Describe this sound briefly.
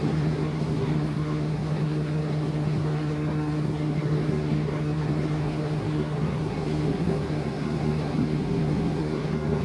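Cessna 172 Skyhawk II's four-cylinder Lycoming O-320 engine and propeller running steadily in flight, heard inside the cockpit: an even hum with a rushing hiss over it.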